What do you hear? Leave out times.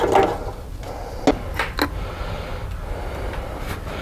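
Scattered light clicks and knocks from hands working at the radiator filler and handling a plastic antifreeze jug.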